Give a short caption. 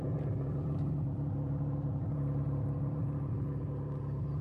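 Toyota TownAce van's engine running at a steady idle, heard at the tailpipe through its newly fitted muffler and 3-inch flared stainless steel exhaust tip: a steady low exhaust note. After a brief silence.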